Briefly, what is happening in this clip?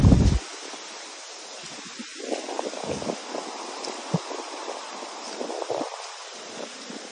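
Wind buffeting the phone's microphone in low gusts.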